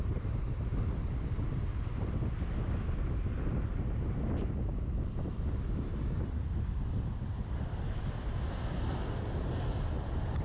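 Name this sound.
ocean waves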